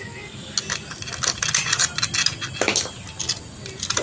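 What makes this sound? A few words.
timing chain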